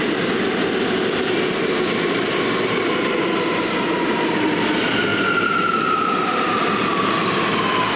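New York City subway train running through the station with a steady rumble and rush. From about halfway through, a high wheel squeal slides down in pitch.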